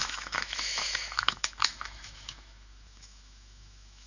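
Plastic lidding film being torn and peeled off a ready-meal tray, crinkling and crackling with sharp snaps for about two and a half seconds before it goes quiet.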